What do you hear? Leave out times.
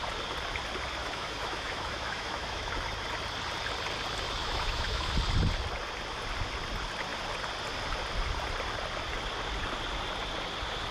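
Shallow stream water running over rocks, a steady rushing hiss.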